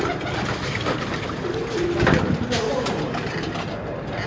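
Domestic pigeons cooing in short low calls, with a brief louder noise about two seconds in.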